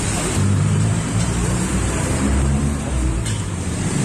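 A motor vehicle's engine passing on the street, its low rumble swelling about half a second in and easing off near the end.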